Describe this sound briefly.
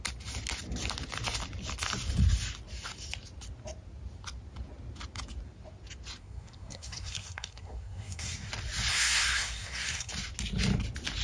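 Folded origami paper crinkling and rustling as fingers press and tuck the points of an assembled paper star, with many small crackles and taps.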